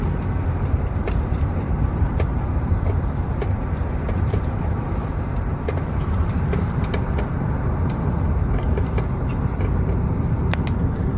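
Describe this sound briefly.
Steady low rumble of road and engine noise heard inside the cabin of a moving Ford SUV while cruising, with a few faint clicks.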